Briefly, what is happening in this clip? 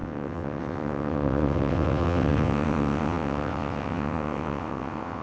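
A vehicle passing by.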